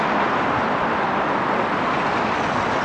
Queens Square, Belfast, UK - Albert Memorial Clock
Recording of pedestrians, vehicles, cyclists, and skateboarders in windy conditions.
County Antrim, Northern Ireland, United Kingdom, 27 March 2021